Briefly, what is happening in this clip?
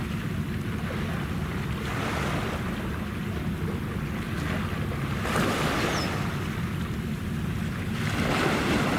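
Wind buffeting the microphone over a steady low rumble.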